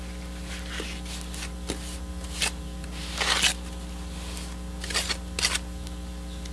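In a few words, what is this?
trowel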